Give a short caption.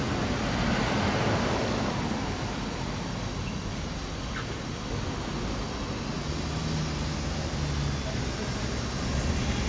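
City street traffic with cars passing at low speed.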